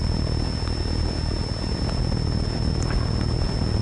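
Lecture-hall room tone: a steady low hum with a thin, steady high-pitched whine running through it, and a faint click about three seconds in.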